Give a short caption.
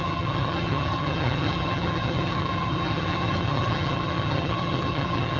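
Oliver 77 tractor's six-cylinder engine running steadily under way while pulling a plow.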